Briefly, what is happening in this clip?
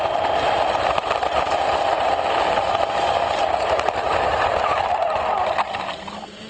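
Radio-controlled car driving over rough asphalt, heard from a camera riding on it: a steady whine from its motor over the gritty noise of its tyres on the surface.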